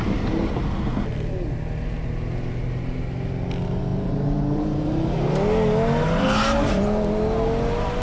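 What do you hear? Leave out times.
Stage 2 Audi RS3's turbocharged five-cylinder, heard from inside the cabin at full throttle.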